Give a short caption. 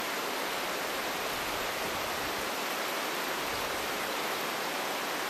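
Shallow river running over stones, a steady rush of water.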